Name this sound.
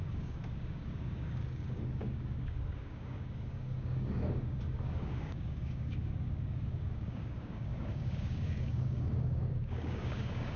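boat engine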